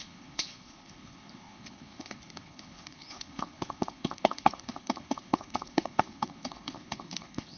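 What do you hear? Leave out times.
Wooden pestle pounding in a small clay mortar.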